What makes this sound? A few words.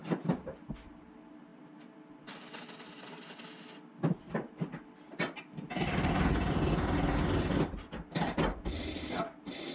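wire brush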